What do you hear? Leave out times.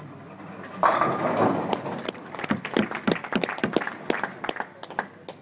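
Ten-pin bowling ball landing on the lane with a thump on release and rolling.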